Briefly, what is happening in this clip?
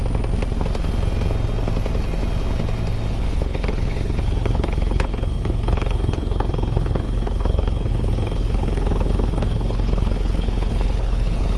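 Bell 412 helicopter in steady cruise: the twin turboshaft engines and main rotor running with a constant low drone and a thin, steady high whine, heard inside the cabin.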